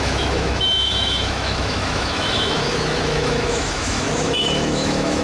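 Airbus A320's jet engines running as the airliner rolls along the runway, heard from a distance as a steady rumble, with a few short high chirps over it.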